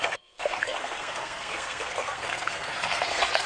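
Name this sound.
water stream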